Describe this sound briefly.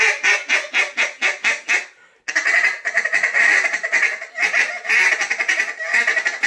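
Land'nGear Machete LP cut-down style duck call blown in several long runs of rapid quacks, with short pauses between them. The calling goes from loud cut-down tones with back pressure down to low bottom-end notes.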